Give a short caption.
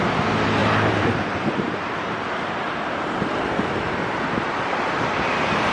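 Steady road traffic noise.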